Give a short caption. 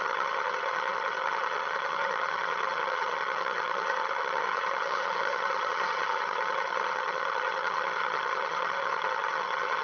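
Engine of a Volkswagen vehicle running steadily, an even, unchanging hum.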